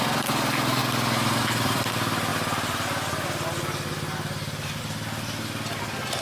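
An engine running steadily in the background and fading slowly away, with a few sharp clicks over it.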